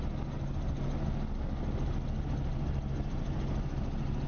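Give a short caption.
Helicopter in flight, heard from on board: the rotor and engine make a loud, steady drone with a constant low hum.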